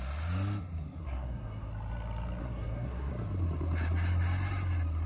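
Off-road buggy's engine revving under load as it climbs over a dirt mound, its pitch rising twice, with short bursts of hiss near the start and about four seconds in.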